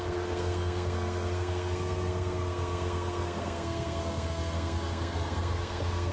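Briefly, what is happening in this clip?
Towing motorboat's engine running steadily at speed.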